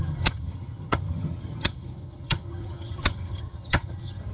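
Hand hammer striking a steel rod laid on the head of another hammer used as an anvil, metal on metal. About seven sharp, evenly paced blows, roughly two-thirds of a second apart.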